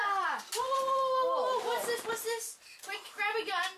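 Boys' voices crying out without words, high-pitched and drawn out, each cry sliding downward, with shorter cries near the end.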